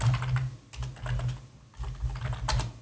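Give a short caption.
Computer keyboard typing in quick runs of keystrokes.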